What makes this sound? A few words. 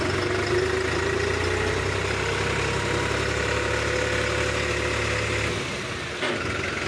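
tractor engine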